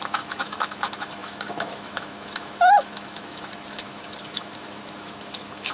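Close-up chewing of a financier with a hard, crisp cheese-chocolate coating: many small crunches, thickest in the first two seconds and sparser afterwards. About three seconds in there is a brief hummed 'mm' from the eater, the loudest sound, over a faint steady hum.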